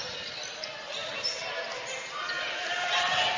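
Basketball gym ambience during live play: a basketball bouncing on the hardwood floor under a steady crowd murmur, with voices rising in the last second.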